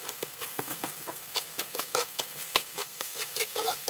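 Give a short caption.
Metal spatula scraping and clinking rapidly against a wok as minced beef is stir-fried.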